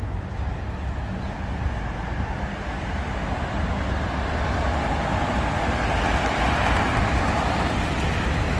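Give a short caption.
City street traffic with a large vehicle passing close by.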